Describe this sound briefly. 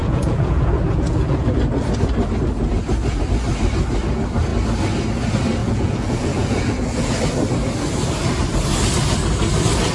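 Coleman Hanna tunnel car-wash equipment heard from inside the car: cloth wash brushes slapping and rubbing over the windshield and body while water streams onto the glass, a steady heavy rumble.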